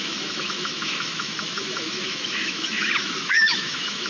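Wild bush sounds: a thin, high insect trill and a fast run of faint ticking notes, then one loud, sharp bird call about three seconds in.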